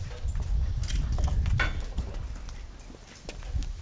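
Scattered light footsteps and small knocks on hard pavement over a low rumble, with one short sharper sound just before two seconds in.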